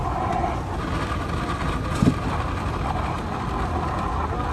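Electric juice blender running steadily, a continuous motor hum, with a short knock about two seconds in.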